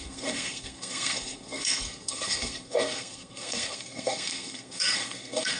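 A hand squeezing and kneading sliced onion, tomato, spice powders and coconut oil together in an aluminium pressure cooker: irregular wet squishing and crackling, with a few sharper clicks, the loudest about two and a half seconds in.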